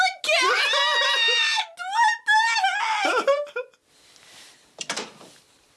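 A shrill, high-pitched, wavering scream in several long stretches over the first four seconds, followed by a brief burst of noise about five seconds in.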